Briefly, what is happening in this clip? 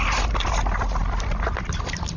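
Close-miked chewing and lip-smacking of a big mouthful of fried rice eaten by hand, with many sharp wet mouth clicks at an uneven pace.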